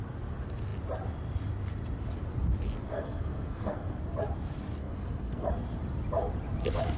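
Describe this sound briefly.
Crickets chirping steadily in a rural outdoor soundscape, with many short animal calls repeated through most of it and a few sharp clicks.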